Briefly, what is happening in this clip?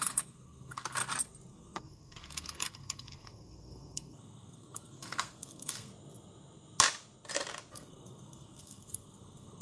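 Small steel parts clinking and clicking as they are handled: a sprocket fitted onto a gear motor's shaft and a bolt with washers and a nut. The clinks come irregularly, a few louder than the rest, over a faint steady high hum.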